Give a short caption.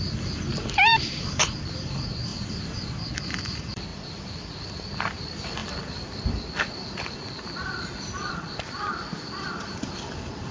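Steady, pulsing high-pitched insect trill running throughout, over quiet outdoor background.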